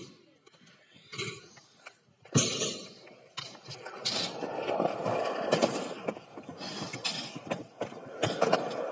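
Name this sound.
scooter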